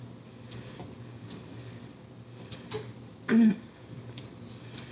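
Close-up chewing of a bacon burger: soft, wet mouth clicks and ticks, with one short, loud sound from the throat about three and a half seconds in.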